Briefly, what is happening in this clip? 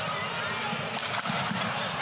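Badminton singles rally: several sharp racket hits on the shuttlecock and short squeaks of court shoes, over the steady background noise of an arena crowd.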